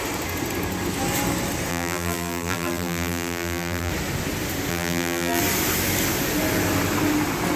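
City street traffic: a steady rumble of passing vehicles, with a red double-decker bus driving off near the start and cars going by.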